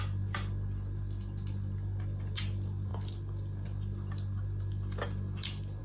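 Mouth sounds of someone eating: several sharp clicks and smacks while chewing, some in quick pairs, over a steady low hum.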